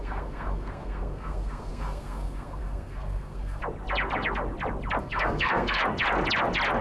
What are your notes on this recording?
Playing with a bridge cable, but I was still alone : it was very uneasy to fix the two microphones on the cables. But I still think it's a good place, which require to come back.